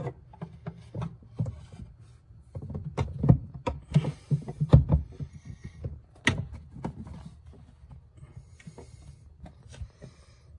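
Hands fitting plastic plumbing fittings and braided vinyl hose onto a plastic water tank: irregular knocks, clicks and rubbing, busiest about three and a half to four and a half seconds in.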